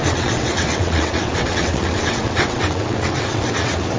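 Pencil writing on paper, faint scratching strokes as a word is written out.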